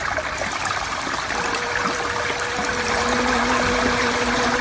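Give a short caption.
Steady rush of flowing water, like a small stream.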